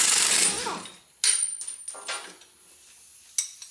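Cordless impact wrench with a 21 mm socket hammering the lower shock absorber bolt loose: a loud run of about a second, then a second, shorter run with a thin high whine about one and a half seconds in. A sharp click comes near the end.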